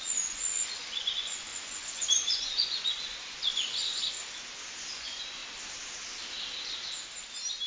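Birds chirping against a faint, steady hiss of open-air ambience, with many short high calls over the first half and a few more near the end.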